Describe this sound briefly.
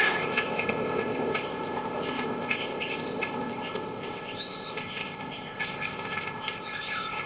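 Flock of domestic pigeons feeding on grain on a hard floor: many light pecking taps and wing flutters.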